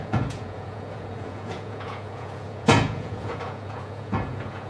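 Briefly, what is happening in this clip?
Kitchen handling noises.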